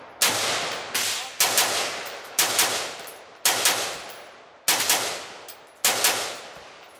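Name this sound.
gunshot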